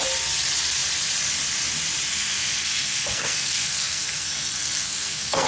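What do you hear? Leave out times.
Beef cubes sizzling steadily in a hot pan, with a few sharp knocks and scrapes as a utensil stirs them against the pan.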